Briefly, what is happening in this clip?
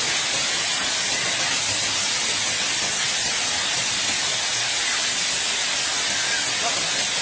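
Heavy hail pelting a paved yard, a dense and steady hiss of countless hailstones striking the ground.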